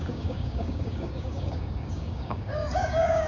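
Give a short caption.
Roosters crowing.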